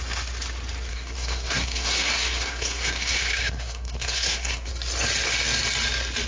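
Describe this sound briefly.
Mailers and plastic bags of LEGO bricks being opened and handled: paper and plastic crinkling and tearing, with loose plastic bricks clicking and rattling against each other. A steady low hum runs underneath.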